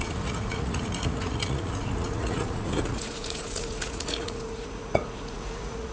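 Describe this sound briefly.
Metal wire whisk stirring a dry flour mixture in a glass bowl.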